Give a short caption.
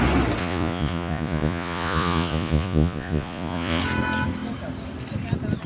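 Road traffic close by.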